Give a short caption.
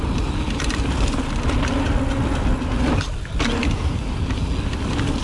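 Mountain bike descending a dirt flow trail: wind rushing over the camera microphone, the tyres rolling on dirt, and rattles and clicks from the bike.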